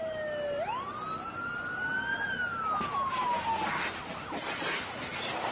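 Police motorcycle siren wailing: a tone that dips, swoops up sharply, climbs slowly and then falls away. From about halfway, a noisy clatter and scraping comes in as a police motorcycle and its rider go down on the road.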